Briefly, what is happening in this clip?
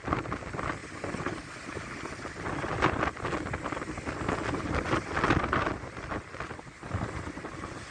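Storm wind gusting hard against the microphone: a loud, uneven rush that surges and drops.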